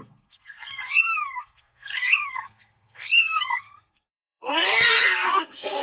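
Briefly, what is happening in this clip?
Kitten mewing.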